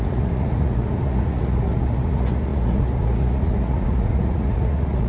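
Steady airliner cabin noise in flight: the even rumble of the engines and the airflow around the fuselage. A single faint click comes a little before halfway.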